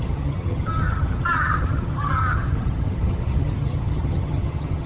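A crow cawing three times in quick succession about a second and a half to two seconds in, the middle caw loudest, over a steady low rumble.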